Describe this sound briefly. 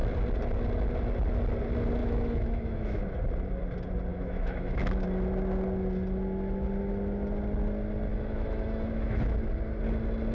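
Lotus race car's engine heard from inside the cockpit under hard driving, over heavy wind and road noise.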